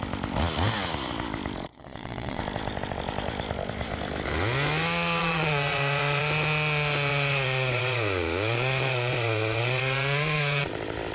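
Chainsaw revving briefly a couple of times, then running hard through a pine branch for about six seconds, its pitch sagging and recovering as the chain bites, before dropping back and cutting off suddenly near the end.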